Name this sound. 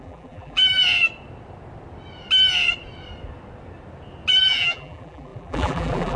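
crow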